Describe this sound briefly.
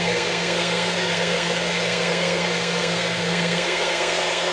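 Magic Bullet personal blender motor running steadily, puréeing a mix of banana, avocado, aloe vera and oils into a smooth conditioner.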